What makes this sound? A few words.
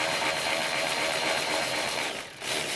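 power tool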